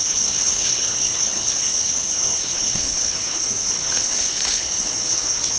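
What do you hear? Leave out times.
Chorus of night insects trilling steadily at a high pitch.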